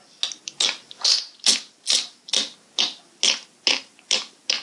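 Footsteps: a run of about eleven sharp, evenly spaced clicks, a little over two a second, starting about half a second in, as a Lego minifigure walks across the baseplate.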